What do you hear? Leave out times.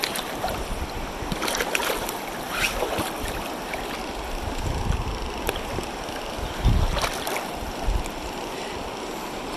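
Steady rush of a shallow river running over a rocky bed.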